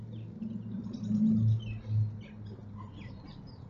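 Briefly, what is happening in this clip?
Small birds chirping in the background, short high calls scattered throughout.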